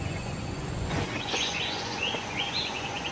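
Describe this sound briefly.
Small birds chirping in a quick series of short rising and falling notes, over a steady faint hum of rural background noise.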